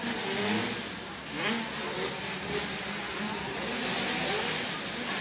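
Several 85cc two-stroke dirt bikes racing on an indoor track, their engines revving up and down and overlapping, echoing in the arena.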